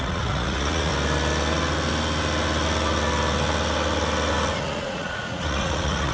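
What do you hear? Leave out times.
Kubota M6040SU tractor's diesel engine labouring as it pulls a trailer loaded with rice sacks through deep mud, its rear wheels spinning. The engine note rises and falls several times.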